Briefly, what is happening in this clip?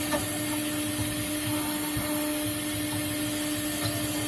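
CNC router spindle running with a fine end mill engraving a clamped metal plate: a steady machine whine over a constant hiss, with scattered ticks of the cutter and chips.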